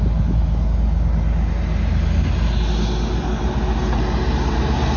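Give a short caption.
Heavy truck diesel engine, from a Freightliner Argosy cab-over, running with a steady low drone. A road-noise hiss builds as the truck approaches.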